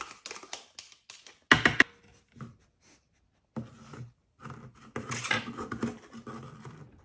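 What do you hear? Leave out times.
A metal spoon scraping and clicking against a plastic yogurt cup as Greek yogurt is spooned into a blender jar.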